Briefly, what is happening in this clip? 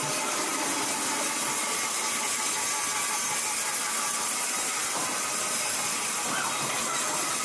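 Sawmill machinery running.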